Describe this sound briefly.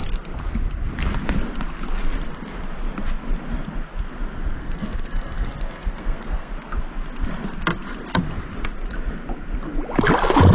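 Spinning reel ticking on the retrieve.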